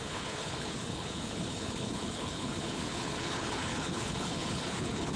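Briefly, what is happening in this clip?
Steady rushing noise of a bicycle ride through a rock tunnel on a wet road.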